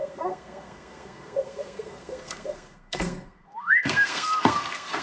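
A thud about three seconds in, then a loud whistle that swoops up and falls back in a few steps, typical of someone whistling to announce himself as he comes in.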